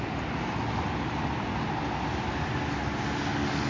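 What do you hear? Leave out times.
Steady highway traffic: cars, motorcycles and buses passing.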